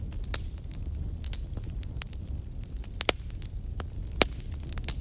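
Crackling wood fire: irregular snaps and pops over a steady low rumble, with two louder pops about two and a half and four seconds in.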